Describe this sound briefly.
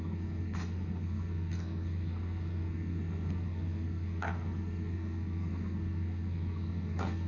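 Honour-guard rifle drill: about fifteen sharp, single clacks at uneven intervals as the rifles are slapped, caught and grounded. They sound over a steady low hum.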